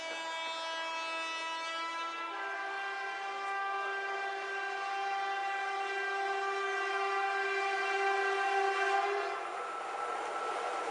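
WCAM2 electric locomotive's air horn sounding one long continuous blast of about ten seconds. It steps up to a higher note about two seconds in, then cuts off. The rumble of the train going by rises just after.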